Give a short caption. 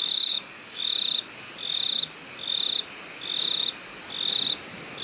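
Two recordings of insects chirping, each a steady series of short, high chirps over a faint hiss.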